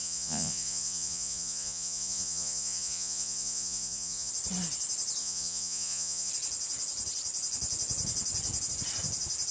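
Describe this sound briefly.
Steady, continuous high-pitched buzzing of a cicada chorus.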